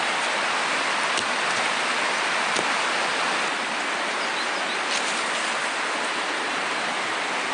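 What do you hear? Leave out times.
Steady rushing of a nearby river.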